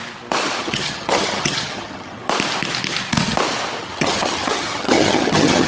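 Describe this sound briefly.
Fireworks exploding.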